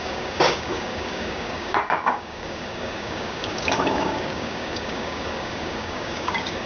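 Kitchen sink sounds as raw chicken is rinsed: scattered knocks and clinks of kitchenware, a sharp clatter with a brief ring about one and a half seconds in, and water splashing about three and a half seconds in.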